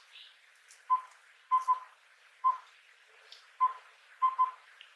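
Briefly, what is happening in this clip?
Collared owlet (collared pygmy owl) repeating its mellow four-note whistled phrase, 'wüp-wüwü-wüp', with all notes on one even pitch.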